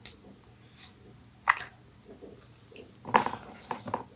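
Slime squeezed and kneaded by hand, making a few short squelches.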